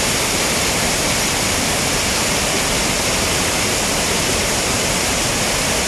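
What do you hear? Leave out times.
Waterfall pouring in several streams over mossy rock ledges: a steady, unbroken rush of falling water.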